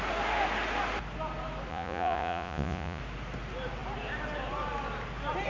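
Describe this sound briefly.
Football match ambience: scattered shouts and calls from players on the pitch over a steady background hiss and low hum.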